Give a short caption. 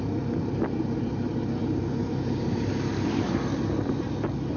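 Engine of a moving road vehicle running steadily, heard from on board, with wind buffeting the microphone. Other traffic swells and fades past a few times.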